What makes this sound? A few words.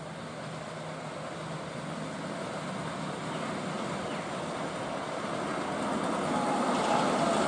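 miniature steam train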